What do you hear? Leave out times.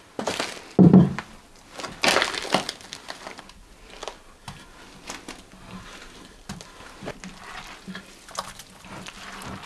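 Wet shredded cabbage and carrot scraped off a plate into a wooden barrel, with juice dripping and soft knocks and rustles of handling.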